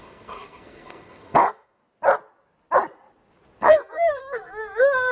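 German shepherd dog barking: four sharp barks about half a second apart, then a long, wavering high whine. It is the vocalising of a dog keen for the bite during bite work.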